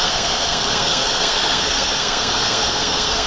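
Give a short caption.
Steady hiss and rumble of a vehicle driving on a rain-soaked highway, heard from inside the cab: tyres throwing water off the wet road, rain on the windshield, and the engine running at cruising speed.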